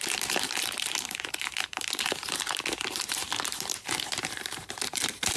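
Plastic bag and card sleeves crinkling in a steady run of small irregular crackles as a stack of sleeved trading cards is handled and slid out of the bag.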